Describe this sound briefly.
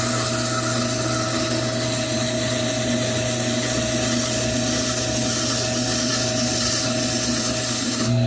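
Tormek T4 wet grinder running with a steady motor hum while a steel hunting-knife blade is ground on its grindstone, graded coarse to around 100 grit, making a continuous grinding noise.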